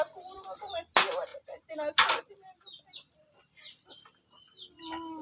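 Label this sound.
outdoor ambience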